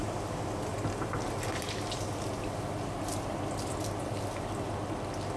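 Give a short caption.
Bacon frying in a nonstick skillet: a steady sizzle with dense crackling and popping of the fat.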